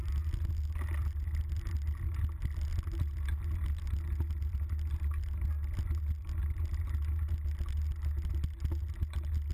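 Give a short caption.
Mountain bike riding fast down a dirt trail, heard through a handlebar-mounted GoPro: a steady low rumble of wind and ride vibration, with constant small knocks and rattles as the bike rolls over the rough ground.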